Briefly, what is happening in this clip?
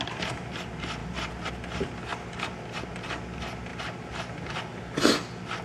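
Billet headlight adjuster screw being turned by hand, driving its bolt into the adjuster on a plastic HID projector housing.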